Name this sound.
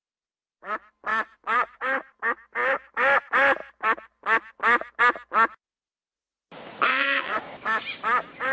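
duck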